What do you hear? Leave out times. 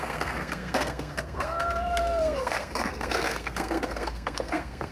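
Skateboards rolling and clacking on a concrete skate park, with scattered sharp knocks over a steady low rumble.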